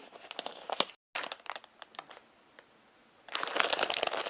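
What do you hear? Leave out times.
Paper and cardboard packaging rustling and crinkling as a parcel is opened by hand, with some tearing. The handling comes in spells.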